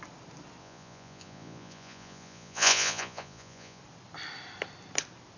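Small fire of burning photographs crackling faintly in a charcoal grill, with scattered light ticks. A short loud burst of noise comes about three seconds in, and a softer one with two sharp clicks near the end.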